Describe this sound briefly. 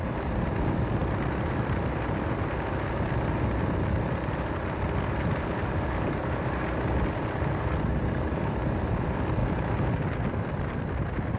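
Small single-cylinder engine of a motorized-bicycle chopper running steadily under way, with wind rushing over the microphone.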